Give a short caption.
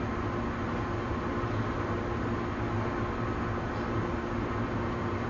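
JR West 117 series electric train standing still with its on-board equipment running, heard inside the car: a steady hum with two held tones over a low rumble and whir.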